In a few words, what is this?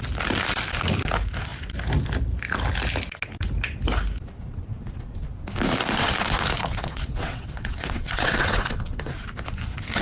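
slime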